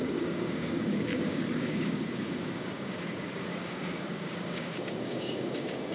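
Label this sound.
traffic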